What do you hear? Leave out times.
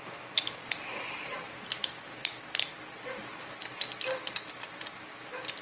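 Plastic Lego bricks clicking and tapping as they are handled and snapped together, in scattered irregular clicks.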